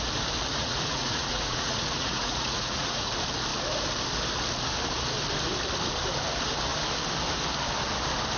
Orléans, fontaine Place albert 1er
Fontaine Place Albert 1er, Orléans (45-France)
France, 6 May 2011